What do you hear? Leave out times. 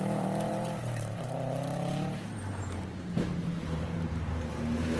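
Rally cars on a gravel stage, engines revving hard up and down through the gears as they come through, in several loud passes. The tyres scrabble and throw gravel.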